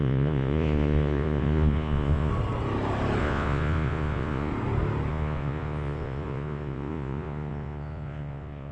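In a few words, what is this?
motorcycle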